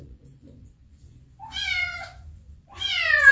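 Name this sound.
kitten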